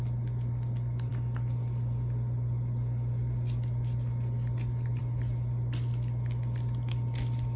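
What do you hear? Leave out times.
A steady low hum, with light scattered clicks and the crisp rustle of a sheet of paper being handled.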